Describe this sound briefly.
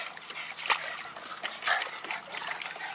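Dogs splashing and paddling in the water of a plastic kiddie pool.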